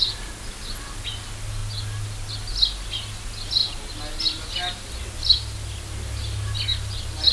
munshausen, church, bells
On the cementery the half past four church bells on a warm, windy summer day.
Munshausen, Kirche, Glocken
Auf dem Friedhof die Halb-Fünf-Uhr-Glocke an einem warmen windigen Sommertag.
Munshausen, tracteur, hirondelles
Le carillon de 16h30 entendu depuis le cimetière, un jour d’été chaud et venteux.
Project - Klangraum Our - topographic field recordings, sound objects and social ambiences
Munshausen, Luxembourg, 12 July, ~13:00